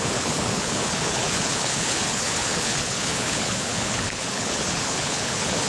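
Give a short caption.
Sea waves breaking and washing over rocks, a steady rushing surf without let-up.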